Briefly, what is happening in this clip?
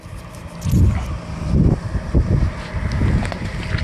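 Wind buffeting the microphone.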